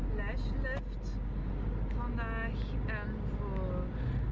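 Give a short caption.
A woman's voice, talking or singing, over the steady low rumble of a car heard from inside the cabin.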